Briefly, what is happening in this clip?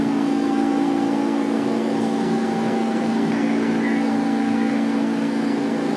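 Pullman-Standard R46 subway car standing at the platform, giving off a steady, unbroken hum.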